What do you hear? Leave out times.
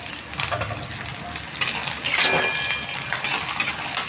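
Steel spatula stirring and scraping onions, green chillies and curry leaves around a kadhai, with repeated scrapes and clinks of metal on metal over frying in hot oil.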